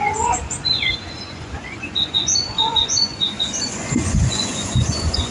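Songbirds chirping and singing, with short high chirps repeated through the middle. A few low dull thumps come near the end.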